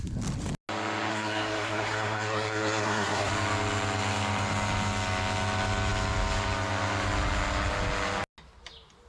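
Paramotor engine and propeller droning steadily as the paramotor flies. The sound starts suddenly about half a second in and cuts off sharply near the end, leaving only a few faint clicks.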